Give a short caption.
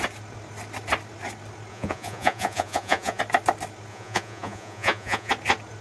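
Kitchen knife chopping on a cutting board.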